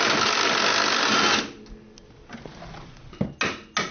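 Impact wrench running once for about a second and a half, zipping a bolt off, followed by a few sharp metallic clinks.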